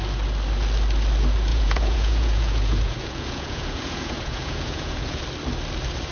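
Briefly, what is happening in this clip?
Rain hissing on a car's windscreen and body, heard from inside the cabin over the steady low rumble of the car and its tyres on a wet road.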